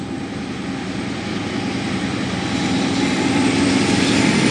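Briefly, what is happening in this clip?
Diesel-hauled freight train approaching and growing louder.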